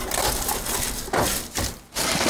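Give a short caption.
Cardboard trading-card hobby box being handled and opened and its pack slid out, with irregular rustling and crinkling of packaging and light knocks on the table mat.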